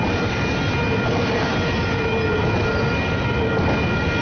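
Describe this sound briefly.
Double-stack intermodal freight train rolling past: steady rumble of steel wheels on rail, with a sustained high-pitched wheel squeal held throughout and occasional clacks as the cars pass.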